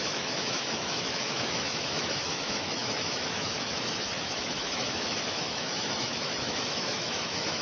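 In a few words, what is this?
waterfall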